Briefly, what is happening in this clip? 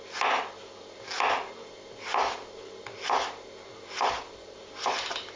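Chef's knife cutting courgette into julienne strips on a plastic cutting board.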